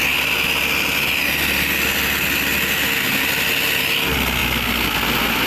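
Small electric motor and gearbox of a homemade toy tractor running steadily under load as it pulls a leveller, a high whine over a low hum. The hum shifts about four seconds in.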